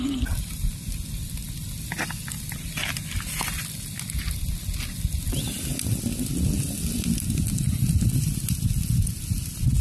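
Meat grilling over glowing charcoal: a steady low sizzle with scattered sharp crackles and pops.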